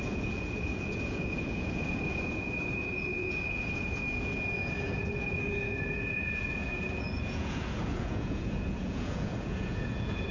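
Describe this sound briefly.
Long freight train of mixed cars rolling around a curve, its steel wheels squealing against the rail in long, high-pitched tones that come and go over the steady rumble of the cars.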